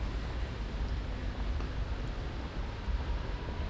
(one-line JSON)
{"title": "Paris soundwalks in the time of COVID-19 - Thursday night soundwalk in Paris in the time of COVID19: Soundwalk", "date": "2020-10-15 22:07:00", "description": "Thursday, October 15th 2020: Paris is scarlett zone fore COVID-19 pandemic.\nWalking from Conservatoire Supérieure de Musique et de Danse de Paris to Gare du Nord to airbnb flat. Wednesday evening was announced the COVID-19 curfew (9 p.m.- 6 a.m.) starting form Saturday October 17 at midnight. This is -3 night before.\nStart at 10:07 p.m. end at 10:42 p.m. duration 35’23”\nAs binaural recording is suggested headphones listening.\nBoth paths are associated with synchronized GPS track recorded in the (kmz, kml, gpx) files downloadable here:\nFor same set of recordings go to:", "latitude": "48.89", "longitude": "2.39", "altitude": "59", "timezone": "Europe/Paris"}